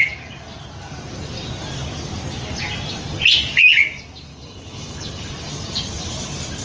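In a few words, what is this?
bulbul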